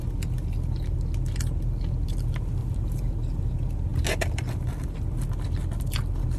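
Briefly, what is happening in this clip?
Close-up chewing and biting of someone eating salmon, with many small scattered clicks and crunches. Under it runs the steady low rumble of the car's cabin.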